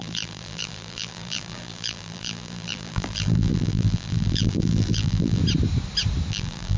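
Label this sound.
animal calls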